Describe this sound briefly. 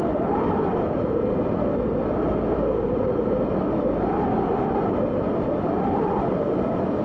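Light aircraft's engine and propeller running steadily in flight, mixed with wind rush.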